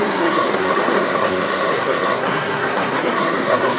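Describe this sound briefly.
Cordless one-handed reciprocating saws running steadily at full speed, their blades sawing down through a wooden board under a hanging 5-pound weight.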